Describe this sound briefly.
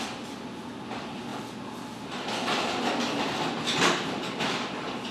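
Bakery kitchen work noise: a steady background hum with a series of short scrapes and knocks.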